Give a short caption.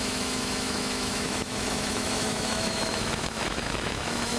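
Quadcopter drone's electric motors and propellers whirring steadily, recorded by its own onboard camera.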